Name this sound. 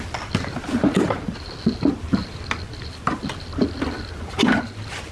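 cordless drill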